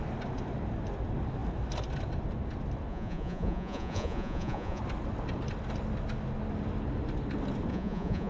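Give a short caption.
Riding noise from a Citi Bike: a steady rumble of wind and road noise, with frequent small clicks and rattles as the bike rolls over the pavement, and traffic on the road alongside.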